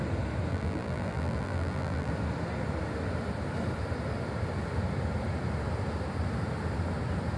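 Brahmaputra floodwater rushing through a breach in an earthen embankment: a steady, unbroken noise of turbulent water.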